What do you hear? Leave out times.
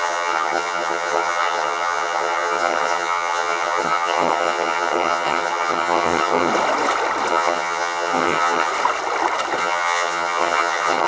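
Shallow, stony river running steadily, a constant rushing and gurgling of water over rocks.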